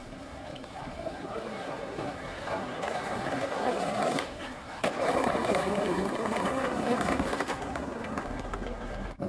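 Skateboard wheels rolling over stone paving, growing louder as the board comes closer, with a sharp clack of the board about halfway through.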